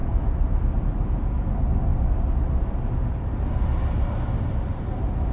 W 125 St/12 Av, New York, NY, USA - Inside a water pipe on Riverside Drive Viaduct 2
Sounds of Riverside Drive Viaduct recorded by placing a zoom h6 inside a water pipe.
10 November 2019, 13:50